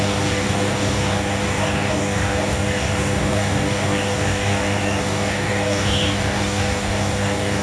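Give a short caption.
Steady electrical hum of high-voltage substation equipment: a low drone with several even, unchanging overtones over a constant low rumble.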